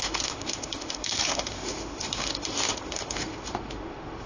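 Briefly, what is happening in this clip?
Rugby league trading cards being flicked through by hand: a quick, irregular run of light clicks and snaps of card edges.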